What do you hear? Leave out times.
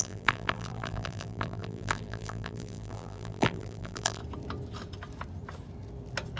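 Loosened lug nuts on the rear wheel of a 1999 Ford Mustang being spun off the studs by hand: repeated small metallic clicks and rattles as the nuts turn and knock together in the hand.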